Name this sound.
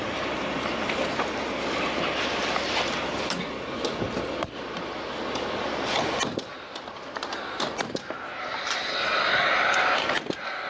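timber framing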